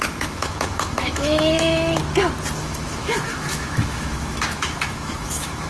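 A person calling puppies with a quick, even run of sharp claps, about five a second, that stops after just over a second. A short held vocal call follows, then a few brief scattered clicks.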